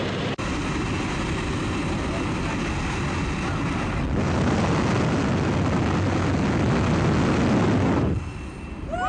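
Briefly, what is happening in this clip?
Jump plane's engine and propeller noise mixed with a loud rush of wind through the open door, steady throughout.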